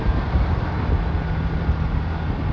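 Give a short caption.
Bajaj Pulsar NS125's single-cylinder engine running as the motorcycle rides along in traffic, with steady road and wind noise.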